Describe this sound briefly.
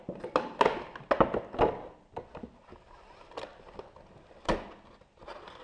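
Cardboard toy box being opened by hand: irregular knocks and taps as the box is handled, with scraping and tearing of cardboard flaps.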